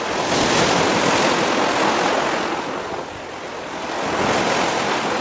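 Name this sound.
sea waves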